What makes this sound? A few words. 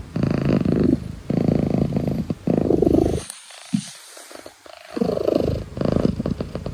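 cat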